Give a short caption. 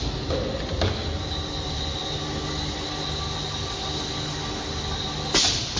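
Spiral paper tube machine running steadily, with a constant motor hum and a high whine.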